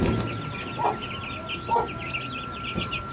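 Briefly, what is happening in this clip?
Aseel chickens calling.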